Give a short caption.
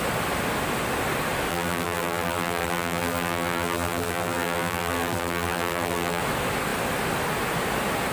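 Fast river water rushing over rocks in shallow rapids, a steady unbroken rush.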